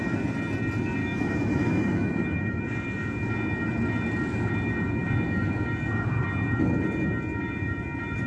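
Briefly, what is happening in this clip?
Double-stack container freight train rolling past at close range: a steady rumble of steel wheels on rail from the passing well cars, with steady high-pitched tones ringing above it.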